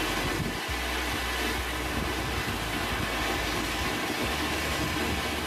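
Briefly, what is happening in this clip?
Ground fountain firework (flower pot) spraying golden sparks, giving a steady, loud hissing rush.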